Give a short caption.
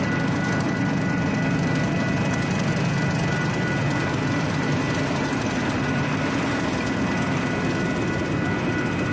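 Norfolk Southern diesel locomotive leading a freight train of covered hopper cars past at speed: the engine runs and the cars roll over the rails in a steady, loud rumble.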